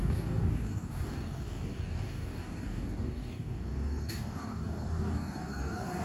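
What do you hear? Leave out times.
Diesel engines of IC CE school buses running as the buses pull away and drive past close by, a dense low rumble.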